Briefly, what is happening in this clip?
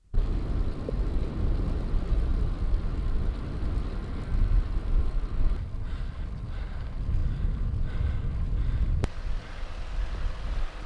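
Wind buffeting the microphone of a camera carried by a moving cyclist.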